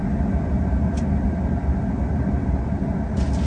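Steady low rumble of background noise inside a Tesla Model 3 cabin, with a single faint tick about half a second in.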